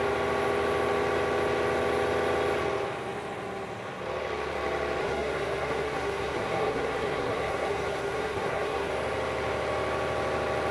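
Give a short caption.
A Volvo B12B bus's DH12E 12-litre six-cylinder diesel idling steadily.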